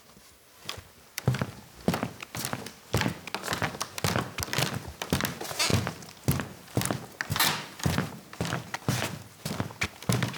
Sound effects > Human sounds and actions
Footsteps on a wooden floor in the "Paranthoën" big room of the Logelloù artistic center, Penvénan, Bretagne. Faster pace, heavy leather shoes. Mono recording, MKH50 / Zoom F8.
feet, footsteps, logellou, parquet, shoes, steps, walk, walking, wood, wooden-floor